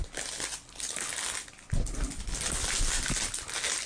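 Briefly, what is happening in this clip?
Clear plastic shrink-wrap being peeled and pulled off a CD jewel case, crinkling and crackling irregularly with a few sharp snaps.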